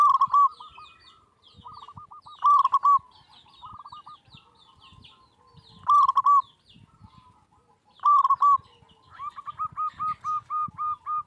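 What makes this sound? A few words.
zebra dove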